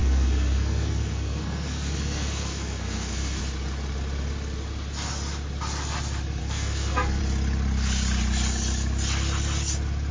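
Car-wash spray hissing in short bursts, a few at about one and a half to two and a half seconds in and then a run of them from about four and a half to nine and a half seconds in, over a steady low rumble.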